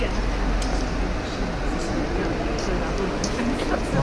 cologne, inside dom cathedral, richter window explanation
inside the dom cathedrale in the early afternoon. a guard explains the new richter window to a group of older people